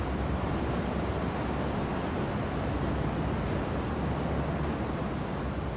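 Steady sea ambience of waves and wind with a low rumble beneath, cutting off abruptly near the end.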